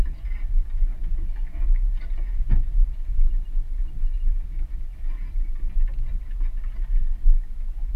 Sirutėnai, Lithuania, fence at abandoned cemetery
Abandoned cemetery and some ruins of a chappel on a hill. Contact misc on a fence.
Utenos rajono savivaldybė, Utenos apskritis, Lietuva, March 2021